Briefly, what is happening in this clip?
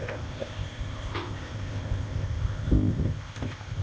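Heavy diesel machinery running with a steady low drone.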